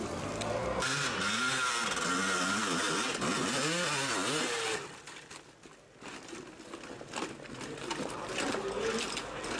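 Off-road motorcycle engine revving up and down in quick repeated blips, then dropping to a quieter stretch about halfway through.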